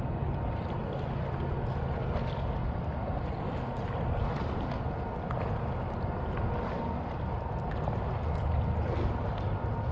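Kayak paddle strokes: the blades dip and splash irregularly while water laps against the hull. A faint steady whine runs underneath, and there is some wind on the microphone.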